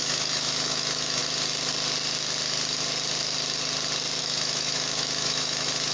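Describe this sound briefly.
Briggs and Stratton Model 23 single-cylinder gasoline engine on a belt-driven Hamco generator, pull-started.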